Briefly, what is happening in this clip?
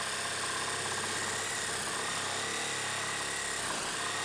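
DeWalt 12V Xtreme cordless one-handed reciprocating saw (hacksaw) with a wood blade, cutting through a 2x4 under load.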